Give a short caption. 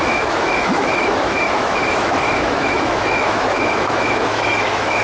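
Steadily flowing stream water, an even rushing.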